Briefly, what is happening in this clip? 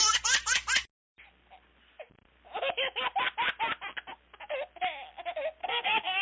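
Human laughter in quick rhythmic bursts.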